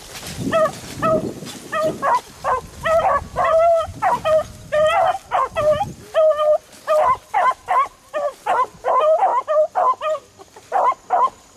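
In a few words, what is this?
beagle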